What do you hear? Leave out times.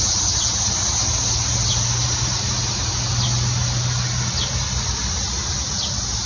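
Steady high-pitched chorus of insects in the background.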